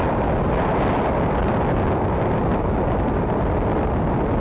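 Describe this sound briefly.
KTM RC390's single-cylinder engine running steadily at highway cruising speed, under heavy wind rush on the bike-mounted microphone.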